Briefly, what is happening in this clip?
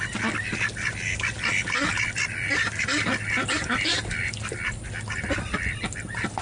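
Domestic duck and her duckling calling.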